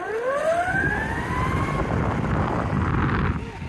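Lorentz Major electric skateboard's motors accelerating hard from a standstill under full throttle: a whine that climbs steeply in pitch for about two seconds and then levels off. Underneath it runs the rough rolling noise of its pneumatic all-terrain tyres on asphalt.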